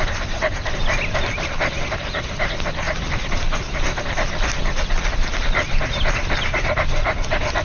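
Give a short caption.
A dog panting quickly and steadily, breath after breath.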